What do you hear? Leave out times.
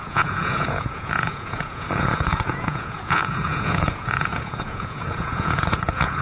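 Kayak being paddled.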